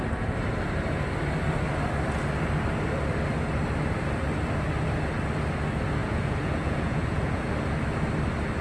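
Steady drone of a fire engine's engine running while parked, with a constant low hum under a wide even rush of noise.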